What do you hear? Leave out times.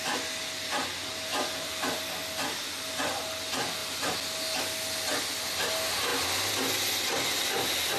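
DSB class F No. 654 0-6-0 steam tank locomotive pulling away with its train.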